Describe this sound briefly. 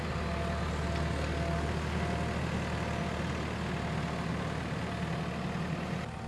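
Compact track loader's diesel engine running, with a steady high whine over it, as the machine lifts and carries a load on its forks.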